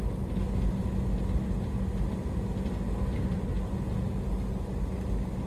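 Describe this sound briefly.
A bus running along the road, heard from on board: a steady low engine drone with road noise.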